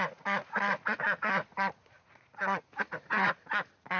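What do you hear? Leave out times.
White domestic ducks quacking loudly in long, rapid bouts of repeated quacks.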